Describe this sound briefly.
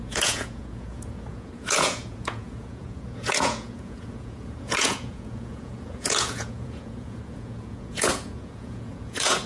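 Clear slime popping as a hand presses into it and pulls away.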